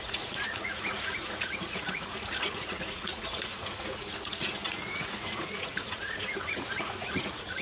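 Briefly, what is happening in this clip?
Repeated short chirps over a faint steady wash of flowing water, with scattered light clicks.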